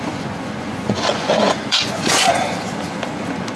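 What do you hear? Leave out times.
Handling noise as a pair of cutters is brought up to a coaxial cable.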